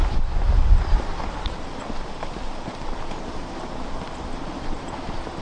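Running footsteps in sneakers on an asphalt path: a repeated patter of shoe strikes over a low rumble.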